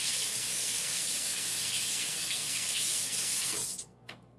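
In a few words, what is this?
water tap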